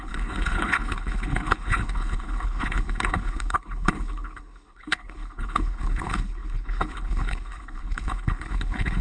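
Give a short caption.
Wind buffeting the microphone of a mountain bike descending a rough dirt trail at speed, with constant rattling and knocks from the bike over bumps.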